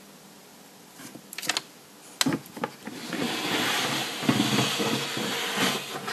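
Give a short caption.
Handling noise from a plastic Sterilite snake tub in a Vision rack being worked loose and slid out. After a quiet start come a few sharp clicks.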